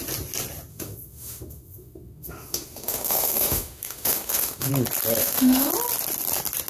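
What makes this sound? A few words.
chip bag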